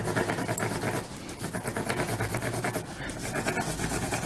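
Pencil scratching in quick, light back-and-forth shading strokes on paper laid over a textured tabletop, which rubs the table's texture into the shading.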